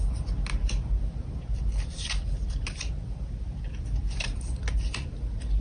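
Tarot cards being handled and turned over: faint, irregular light clicks and brushes of card on card, about one every half second to second, over a low room hum.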